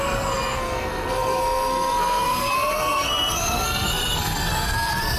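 Onboard sound of a Ducati V21L electric MotoE racing motorcycle: the whine of its electric motor and drivetrain dips slightly in pitch, then rises steadily from about halfway through as the bike accelerates. Wind rush rumbles underneath.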